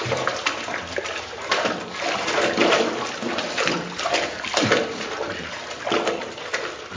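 Water sloshing and gurgling in repeated surges, about once a second.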